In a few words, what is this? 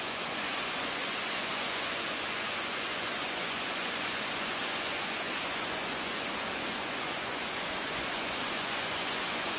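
wind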